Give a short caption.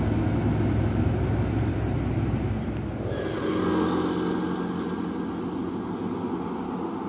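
Heavy diesel trucks hauling crane parts pass close by, their engines running under load with tyre noise.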